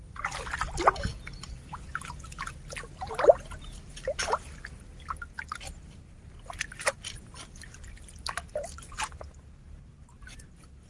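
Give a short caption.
Small hand scoop net swept and lifted through shallow muddy stream water: a string of separate splashes and plops, with water dripping and trickling off the net.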